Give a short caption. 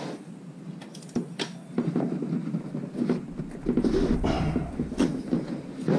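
Irregular small metallic clicks and clinks of an L-shaped hand key working the bolts of a motorcycle's rear brake disc loose, with a low steady hum underneath.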